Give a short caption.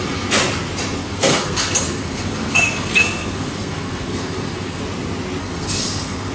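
Restaurant room noise.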